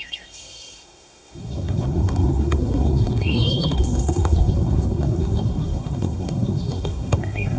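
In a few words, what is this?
fire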